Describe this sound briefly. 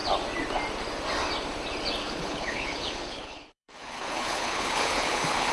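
Outdoor ambience: a steady hiss with scattered short bird chirps.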